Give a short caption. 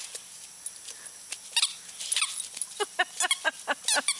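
Rubber squeaky toy squeaking as a dog bites and shoves it: scattered single squeaks.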